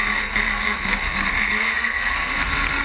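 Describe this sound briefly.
Dwarf race car's motorcycle engine running hard under racing load, heard on board, its pitch rising and falling with throttle and gear changes.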